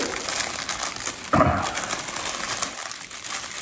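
Thin clear plastic bag around a small tripod crinkling as it is handled in the hands, an uneven crackle with a louder rustle about one and a half seconds in.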